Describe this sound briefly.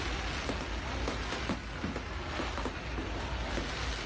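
Fireworks display: aerial shells bursting in a rapid, irregular run of bangs and crackles over a steady low rumble.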